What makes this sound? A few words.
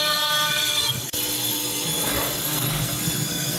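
CNC router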